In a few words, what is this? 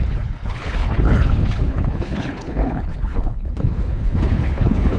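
wind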